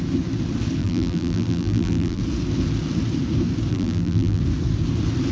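Heavy storm rain on a moving car, heard from inside the cabin as a steady, loud low rumble mixed with road noise.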